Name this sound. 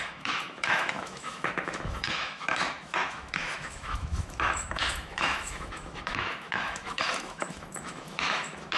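hockey stick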